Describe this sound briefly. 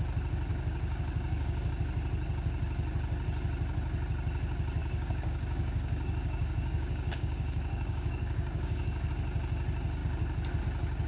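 Light flatbed truck's engine idling steadily, with a few faint knocks over it.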